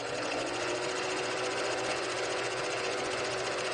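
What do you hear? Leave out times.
Film projector running.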